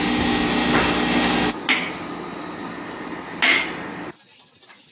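A steady electric motor hum with a few held tones cuts off abruptly, then two sharp clicks come a couple of seconds apart over a fainter hum, and the sound drops away suddenly.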